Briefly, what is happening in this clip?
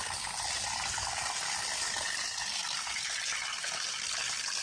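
Heavy rain falling and splashing onto wet ground and puddles, a steady hiss of water.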